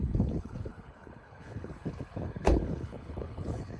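Irregular rumbling of wind and handling noise on a phone microphone as the camera is moved out of the car, with one sharp thump a little past halfway.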